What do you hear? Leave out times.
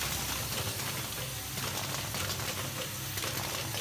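Automated flint-wheel lighter head assembly machine running: a dense, continuous rapid clatter of its indexing table, pneumatic stations and parts feeders over a steady low hum.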